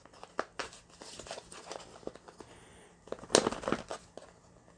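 Cardboard smartphone retail box being opened by hand: a run of small clicks, rustles and scrapes of the cardboard, with a louder scrape and rustle of the lid coming off about three and a half seconds in.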